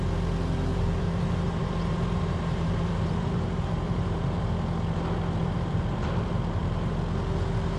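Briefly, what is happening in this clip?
Kubota SVL75-2 compact track loader's four-cylinder diesel engine running steadily under load as it lifts and carries a grain bin on its forks.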